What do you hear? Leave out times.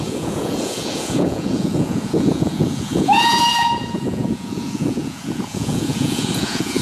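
Steam locomotive whistle.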